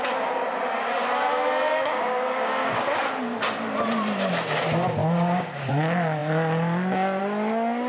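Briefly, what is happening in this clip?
Racing car engines at full throttle, accelerating hard as each car passes one after another. The pitch climbs and drops again and again through a run of gear changes.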